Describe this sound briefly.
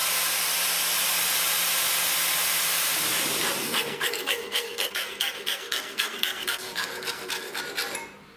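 Steel sleeve in a metal vise being worked: a few light ticks of marking out.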